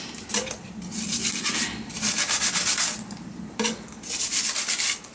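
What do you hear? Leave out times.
Metal scraper scraping through damp soil mix and across a soil blocker, in a series of short rasping strokes.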